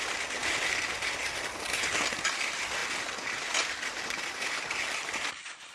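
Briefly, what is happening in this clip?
Cross-country skis sliding and scraping over hard crust snow, with many small clicks from the skis and poles, close to the microphone.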